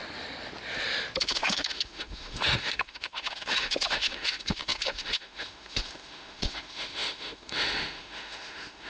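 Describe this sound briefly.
Hollow clay bricks being dug into the soil and set by hand: irregular sharp clicks and knocks with stretches of scraping as soil is moved and the bricks are shifted into place.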